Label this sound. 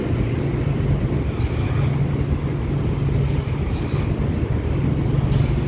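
train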